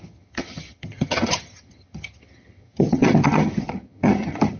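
A cardboard rifle shipping box being opened and the rifle handled inside it: cardboard rustling and scraping in several short bursts, the loudest about three seconds in.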